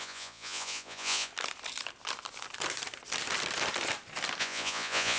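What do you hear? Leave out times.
Kraft paper packet crinkling and rustling as it is handled, unfolded and opened.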